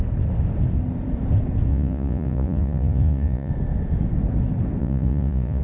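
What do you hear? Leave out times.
Car driving up a winding mountain road, heard as a steady low rumble of wind buffeting the microphone over road and engine noise.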